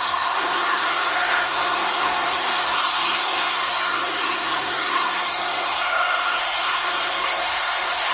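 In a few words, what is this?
router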